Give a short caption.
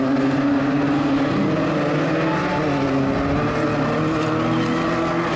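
Off-road race buggies' engines running hard at speed.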